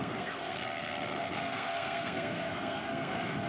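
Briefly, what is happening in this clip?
Paramotor engine and propeller droning overhead.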